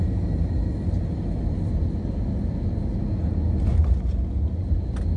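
Airliner cabin noise during the landing roll: a loud, steady low rumble of the engines and the wheels on the runway, with a couple of faint clicks about three and a half and four and a half seconds in.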